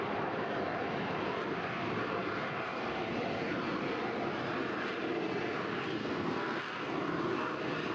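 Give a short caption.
Harrier jump jet's Pegasus turbofan engine running loud and steady as the jet flies low and slows into a hover: a continuous jet noise with a faint steady whine in it.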